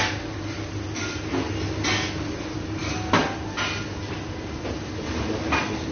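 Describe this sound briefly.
Irregular clinks and knocks of cups, dishes and utensils being handled at a drinks-shop counter, over a steady low hum.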